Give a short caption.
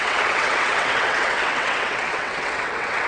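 Audience applauding.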